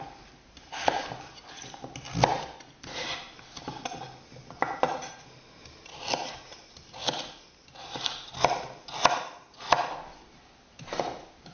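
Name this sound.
kitchen knife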